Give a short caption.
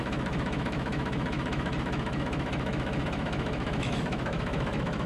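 Farm tractor engine idling steadily close by.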